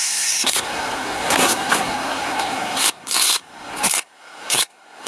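MIG welder tacking steel parts together for fit-up: short bursts of crackling arc, several in a row with brief pauses between them in the second half.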